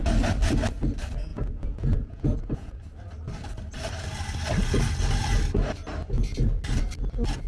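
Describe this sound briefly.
Steel I-beam scraping and knocking on the tops of concrete-block walls as the crew works it into place, with irregular rubbing and clanks.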